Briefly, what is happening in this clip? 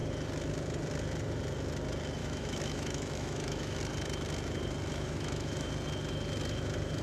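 Small engine mounted on the stern of a wooden lake boat, running steadily at an even speed and pushing the boat along.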